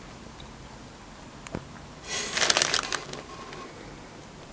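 Low room tone. About halfway through comes a second-long burst of rustling and crackling, with a sharp click just before it and another near the end.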